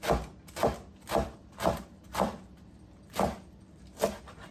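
Knife chopping through a rolled bundle of collard green leaves against a cutting board: seven crisp strokes, about two a second at first, then spaced out toward the end.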